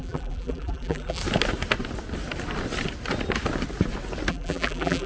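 Footsteps walking at a steady pace, about two steps a second, over an outdoor background hiss.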